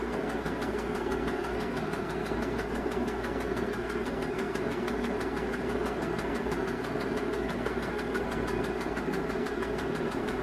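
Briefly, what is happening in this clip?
Film projector running: a steady mechanical whir with a fast, even clatter from the film transport.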